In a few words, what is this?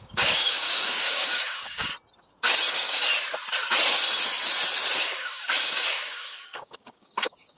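circular saw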